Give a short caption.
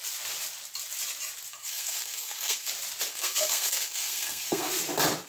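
Plastic wrap crinkling and rustling as it is cut open with scissors and pulled off a cookware pan.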